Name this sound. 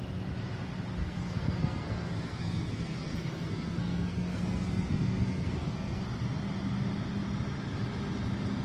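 truck engine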